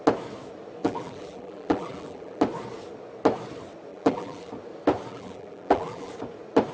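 Denim strop on a narrow board, loaded with buffing compound, drawn over and over along the edge of a Ka-Bar machete: nine even strokes, about one every 0.8 s, each a sharp scrape that trails off quickly. The stropping polishes and blends in a thin carving section of the edge.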